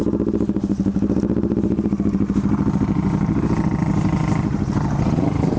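A motorcycle engine running at low speed close by, with a steady, fast, even throb and only a slight change in pitch partway through.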